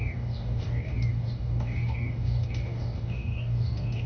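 Small birds chirping, repeated short arching calls about once a second mixed with quicker higher notes, over a steady low hum.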